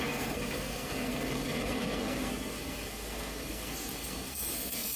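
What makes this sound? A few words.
cast net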